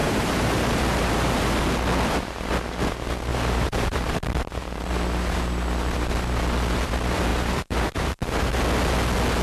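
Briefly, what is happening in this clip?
Loud steady rushing noise with faint humming tones that shift in pitch: wind and motor noise picked up by the onboard FPV camera on a UMX Radian electric glider in flight, heard through the analog video link.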